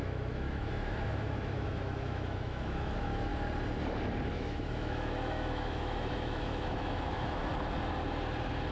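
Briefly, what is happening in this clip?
Tracker ATV engine running steadily under way, its pitch shifting a little with the throttle.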